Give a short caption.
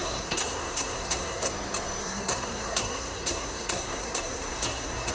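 Steel tamping rod striking coarse aggregate in a cylindrical measure.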